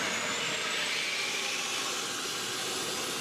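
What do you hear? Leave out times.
Homemade turbojet engine (DIY gas turbine) spooling up just after light-off.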